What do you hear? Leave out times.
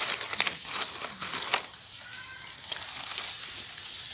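Dry and damp leaf litter rustling and crackling in irregular bursts as a hand picks through the forest floor.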